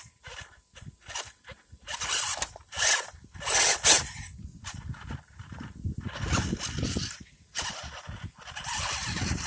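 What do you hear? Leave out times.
Scale RC rock crawler (Axial SCX10 II chassis) driving over dirt and small rocks: uneven crunching and rumbling that comes in irregular bursts, with no steady tone.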